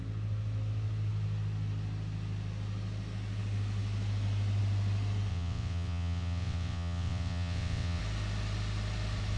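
A 2007 Ford Ranger's 2.3-litre four-cylinder engine idling steadily and smoothly, with no rough idle, running on a freshly fitted ignition coil pack and spark plug wires.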